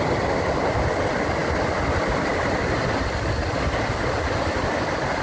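Wind buffeting the microphone in a steady, uneven rumble over the wash of small waves breaking on a stony beach.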